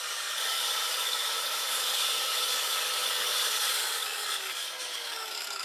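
Handheld circular saw cutting through a wooden board, its motor whining steadily as the blade rips the wood, with the pitch sagging a little near the end.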